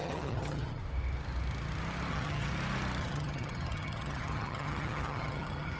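Road traffic: a steady low rumble of vehicles. About two seconds in, one engine rises and then falls in pitch as it passes.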